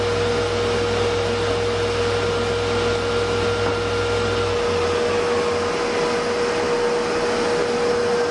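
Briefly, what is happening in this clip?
Table saw running with a steady whine and crosscutting plywood blanks on a crosscut sled.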